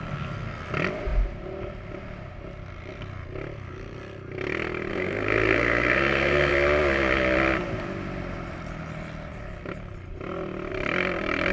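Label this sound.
motorcycle engine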